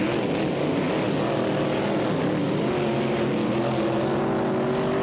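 Engines of several KRR flat-bottom racing boats running at speed together, a steady drone of overlapping tones that drift slightly in pitch.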